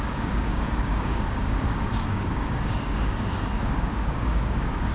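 Steady city background of distant traffic: a constant low rumble with hiss above it. A brief high click about two seconds in.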